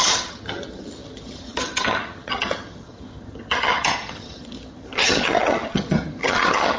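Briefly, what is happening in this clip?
Hands working the metal lid of a can of Varathane Triple Thick polyurethane open: a series of short metallic scrapes and clicks.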